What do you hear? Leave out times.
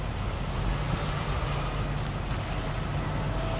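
Diesel engine of a semi tractor-trailer running steadily as the truck rolls slowly past at low speed, a constant low engine note.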